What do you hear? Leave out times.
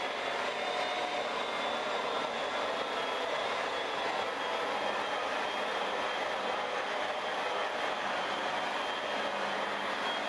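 Rotary car polisher with a foam pad running steadily on the paint, cutting and polishing a repaired scratch with compound. A constant motor whine with a high tone that wavers slightly.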